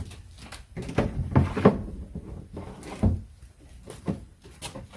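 Handling noise: a few dull knocks and rubbing as a hose is laid into a plastic tub, with the loudest knocks between about one and a half and two seconds in.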